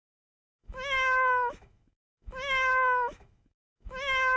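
Domestic cat meowing three times: the same drawn-out meow repeated about every one and a half seconds.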